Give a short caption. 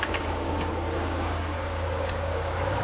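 Boat's engine running steadily, a loud low drone with wind and sea noise over it.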